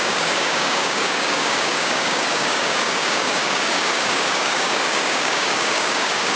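Steady rushing hiss of falling water from a waterfall, even in level throughout.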